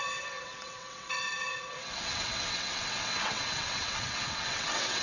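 The steam whistle of 2-8-2 Mikado steam locomotive No. 45 sounding two blasts, the second about a second in. Then, from about one and a half seconds in, a steady hiss of steam with a low rumble from the standing locomotive.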